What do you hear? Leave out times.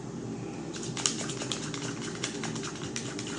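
A plastic spoon stirring mayonnaise-based sauce in a jar, making a run of small clicks and scrapes over a steady low hum.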